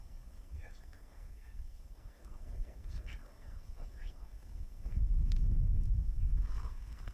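Hushed whispering. About five seconds in, a low rumble of wind on the microphone swells and fades.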